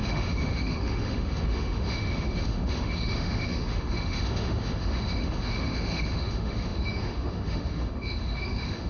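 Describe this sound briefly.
Inside a Scania Citywide LFA articulated city bus: loud road and drivetrain rumble with a high whine while it moves.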